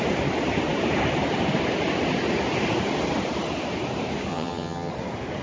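Sea surf washing on a beach, a steady rushing noise, with wind buffeting the microphone.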